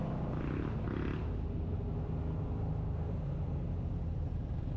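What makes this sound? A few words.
UTV engine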